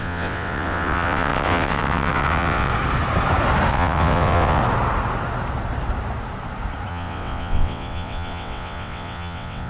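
A car passes on the road alongside, its tyre and engine noise swelling to a peak about halfway through and then fading. Later comes a fast, even high trill lasting a few seconds, and a single thump over a low steady rumble.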